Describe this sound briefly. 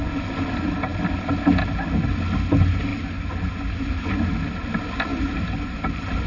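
Sailing yacht under way at speed, heeled over: steady rushing of water along the hull and bow wave, mixed with wind buffeting the microphone. Irregular knocks cut through.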